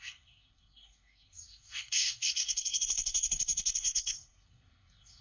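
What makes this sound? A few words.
woodpecker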